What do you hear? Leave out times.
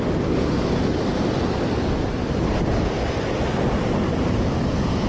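Wind buffeting the action camera's microphone over heavy surf breaking on rocks: a loud, steady rushing noise.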